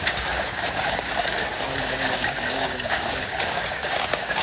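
Steady outdoor crowd noise: many people milling and talking, with indistinct voices in the background and scattered small clicks.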